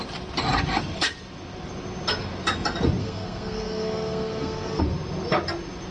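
Plastic injection moulding machine running, with a steady hum. A short hiss comes right at the start. Then a series of sharp clacks and knocks follows as the 16 bottle caps are ejected from the mould, with a brief steady whine in the middle.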